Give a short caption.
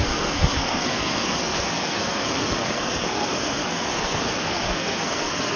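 River water rushing steadily over rocks in shallow rapids, with a few short low thumps on the microphone.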